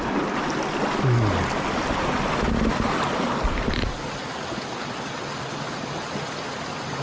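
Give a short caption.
Small mountain brook running: a steady rush of water.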